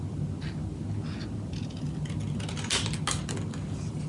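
Small rustles and clicks of craft materials being handled, with one sharp click about two and a half seconds in, over a steady low hum.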